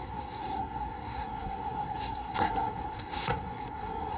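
Chef's knife slicing a red onion into rounds on a wooden cutting board. The blade knocks sharply on the board twice, about a second apart, a little past halfway.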